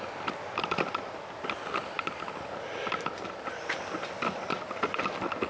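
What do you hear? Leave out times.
Irregular clicking and clattering from handling the camera and from footsteps while walking, with some of the clicks ringing faintly like small hard objects knocking together.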